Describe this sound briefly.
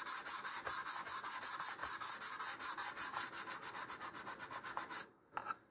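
Hand sanding with 150-grit sandpaper wrapped around an 18 mm rocket motor casing, rubbing down dried wood filler in a rocket's fin fillets in rapid, even back-and-forth strokes.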